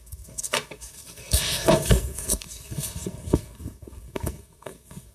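Handling noise from a phone being moved about: rustling and a series of sharp knocks and clicks, the loudest about one and a half seconds in.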